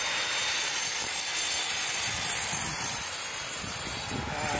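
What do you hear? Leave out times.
Hand-held angle grinder with a stone-cutting disc grinding a concrete wall, a steady harsh grinding noise. The grinder is taking down rough, uneven concrete to level the surface.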